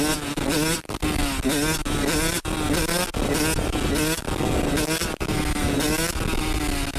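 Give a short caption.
Kawasaki KX85's two-stroke single-cylinder engine being ridden.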